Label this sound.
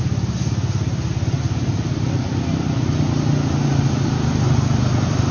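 engine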